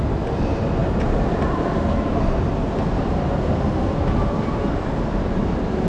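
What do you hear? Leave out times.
Busy city street ambience: a steady low rumble of traffic and crowd, with passersby's voices faintly mixed in.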